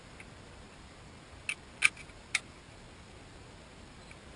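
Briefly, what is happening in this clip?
Scattered sharp clicks and light knocks from parts of the nano trike's frame and wing being handled during assembly.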